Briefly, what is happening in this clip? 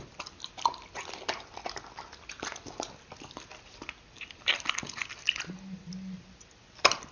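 A dog eating chicken soup from a ceramic bowl: wet lapping of the broth and chewing of the soft meat chunks, in irregular smacks and slurps with a few sharper clicks.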